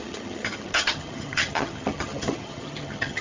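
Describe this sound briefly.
Scattered small plastic clicks and taps as a smartphone is handled and pried open with a plastic pick.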